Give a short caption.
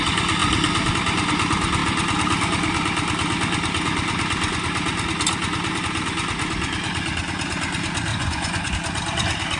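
Two-wheel hand tractor's small single-cylinder diesel engine running steadily.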